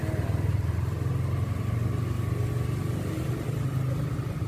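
Motorcycle engine running steadily at low speed, heard from on the bike as it rolls slowly along.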